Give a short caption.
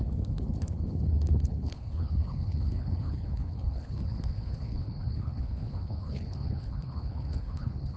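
Evening outdoor ambience: a steady high insect trill over a low rumble.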